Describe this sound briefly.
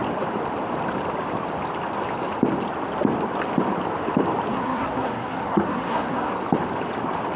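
Distant firework shells bursting.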